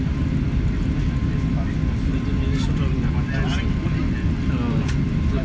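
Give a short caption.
Steady low rumble inside the cabin of an Airbus A380-800 taxiing after landing, with passengers' voices faintly in the background.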